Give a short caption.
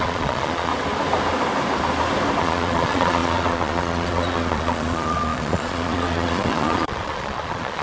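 Heavy earthmoving machinery running.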